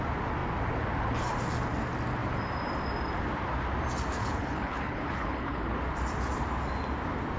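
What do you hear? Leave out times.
Street ambience: a steady rumble of car traffic on the road alongside.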